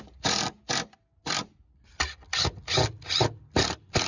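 Ryobi cordless impact driver driving a wood screw into a wooden fence picket, run in about nine short bursts of its impact rattle, with a pause of about a second after the first few.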